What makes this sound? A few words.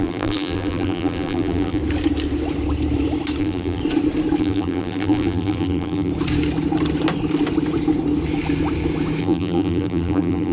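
chirping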